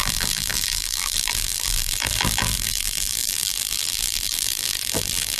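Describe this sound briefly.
Sausage meat sizzling in a nonstick frying pan on a portable camp stove.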